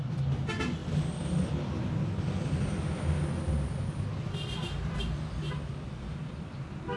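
Low steady rumble of a vehicle, swelling slightly and then easing off, with a thin high whistle over it. A few light clicks and taps come from the plastic fuel pump sender unit as it is pressed down into its tank opening.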